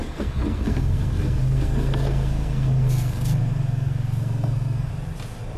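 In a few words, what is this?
multimeter probes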